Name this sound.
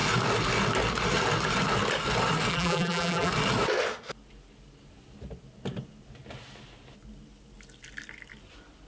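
water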